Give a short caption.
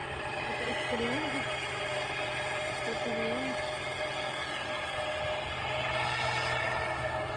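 New Holland 8060 combine harvester running with a steady hum as it harvests rice.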